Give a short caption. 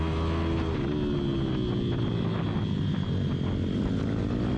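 Pit bike engine at racing pace, its revs rising and falling again and again as it is throttled out of corners and backed off into the next.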